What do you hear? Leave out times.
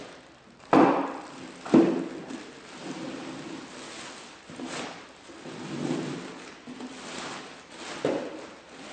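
Plastic packaging crinkling and a cardboard carton rustling and bumping in irregular bursts as a bagged pressure washer is handled and pulled out of its box.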